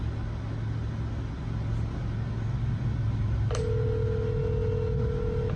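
Smartphone ringback tone from an outgoing call: one steady two-second ring starting about three and a half seconds in, the call ringing unanswered at the other end, over a low steady hum.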